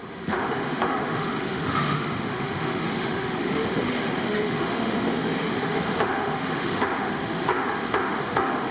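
Water poured from a large plastic jug into a big pot of nihari broth, a steady splashing pour that starts about half a second in. Sharp knocks come now and then through it, more often near the end.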